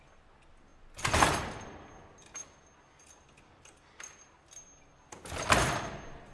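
Two short bursts of rattling noise, about four seconds apart, each starting sharply and dying away within about a second, with faint scattered clicks between them, from a contemporary piece for foosball table and video.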